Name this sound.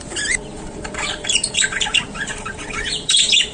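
budgerigar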